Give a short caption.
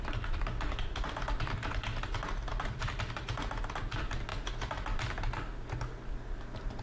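Typing on a computer keyboard.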